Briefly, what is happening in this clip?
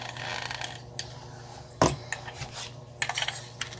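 Handling noise from a small diecast toy garbage truck: a soft rustle of fingers on it.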